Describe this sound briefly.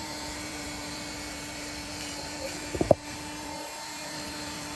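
Small handheld vacuum cleaner running steadily as its nozzle sucks pollen out of an open dragon fruit flower for hand pollination.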